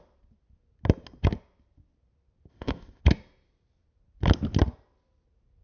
Sound effects > Objects / House appliances
250726 - Vacuum cleaner - Philips PowerPro 7000 series - Power button
Powerpro-7000-series, Shotgun-mic, Sennheiser, cleaner, Vacum, MKE600, Hypercardioid, Tascam, vacuum, FR-AV2, MKE-600, Shotgun-microphone, Single-mic-mono, vacuum-cleaner, aspirateur, Powerpro, 7000